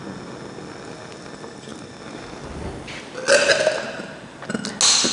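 Magnesium flaring up as it burns in a gas jar of pure oxygen: a sudden hissing burst about three seconds in that fades over a second, then a second burst just before the end.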